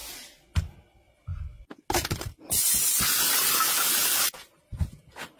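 Water spraying in a steady hiss for almost two seconds, starting about halfway through and stopping abruptly, as apples are rinsed in a metal colander. A few short knocks come before and after it.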